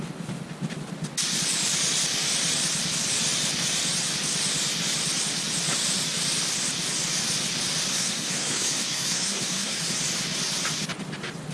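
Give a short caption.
Compressed-air paint spray gun hissing steadily as it sprays primer onto car body panels, in long passes that stop whenever the trigger is released.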